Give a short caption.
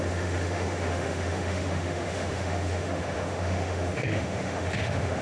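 Rice and water just come to the boil in an open pan on a gas stove: a steady bubbling hiss over a constant low hum.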